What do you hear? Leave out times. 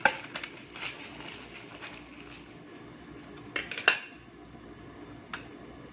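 Plastic parts and packaging handled by hand on a desk: a run of light clicks and taps.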